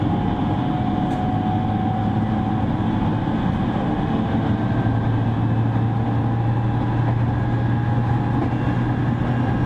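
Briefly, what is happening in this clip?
JR East 701-series electric train heard from inside its motor car while running at speed.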